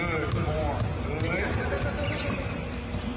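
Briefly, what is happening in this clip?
A basketball bouncing on a hardwood court in an empty arena, the bounces coming closer together and fading as the ball settles, with voices in the background.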